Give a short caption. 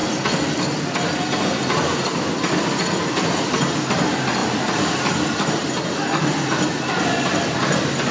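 Pow wow drum beaten in a steady, even beat, with the jingling and rustle of many dancers' bells and regalia and the hubbub of a large crowd.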